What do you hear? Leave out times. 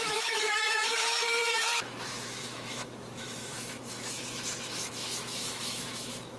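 Palm router with a roundover bit running at high speed, its whine wavering as it cuts along the board's edge.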